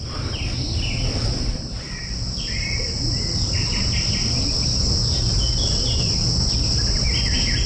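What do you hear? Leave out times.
Steady, high-pitched chorus of insects over a low rumble.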